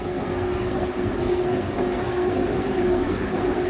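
Flying milling saw (cold-saw cut-off machine) on a steel pipe mill running, a steady mechanical drone with an even hum over it, as the saw carriage travels with the running pipe.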